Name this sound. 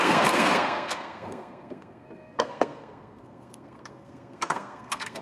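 impact wrench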